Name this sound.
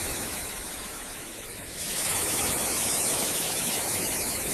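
sea waves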